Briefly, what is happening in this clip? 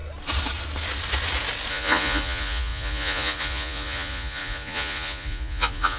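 Clear plastic wrapping crinkling as a headlight projector shroud wrapped in it is handled.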